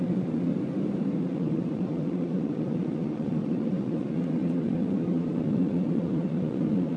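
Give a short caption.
Steady cabin drone inside an Airbus A319-114 on approach, heard beside the wing: the CFM56-5A turbofan engines and rushing airflow blend into an even low rumble with a steady hum, unchanging throughout.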